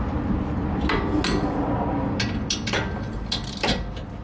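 Irregular metal clinks and knocks of hand tools on the hub and bearing assembly's mounting bolts as they are tightened, a few with a brief metallic ring.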